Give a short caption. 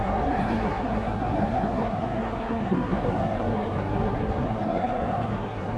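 Toyo GTO-VVVF inverter and traction motors of a JR East E127-0 series electric train heard inside the car as the train brakes. A whine of several tones falls slowly in pitch as the train slows, over wheel rumble, with clicks at the rail joints and two louder spells of rumbling.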